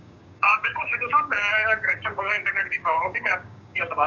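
A person's voice speaking over a telephone-quality line, thin and lacking low tones, starting about half a second in and stopping shortly before the end.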